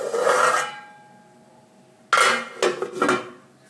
Panela- Pan
Som de panela
pots, cooking, kitchen, chef, pan, frying, pot, metal, stove, pans